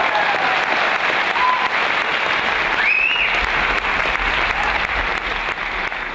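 Audience applauding, with one high call rising in pitch about three seconds in; the applause tapers off near the end.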